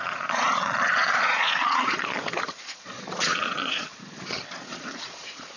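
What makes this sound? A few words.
dog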